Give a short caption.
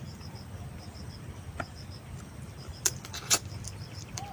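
Scattered sharp clicks and cracks of crab and oyster shells being handled and broken apart while eating, over a steady low hum. Regular high chirping runs in the background.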